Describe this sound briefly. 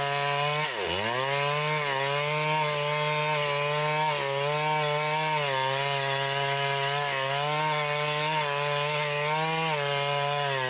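Stihl MS 382 two-stroke chainsaw milling a log into planks, running at high revs through a lengthwise cut. The engine pitch dips and climbs back several times as the throttle is eased and squeezed again.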